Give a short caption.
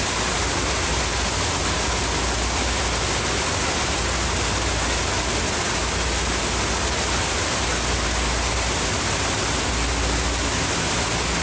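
A steady, unbroken hiss, even from low to very high pitch, with no animal calls or other events standing out.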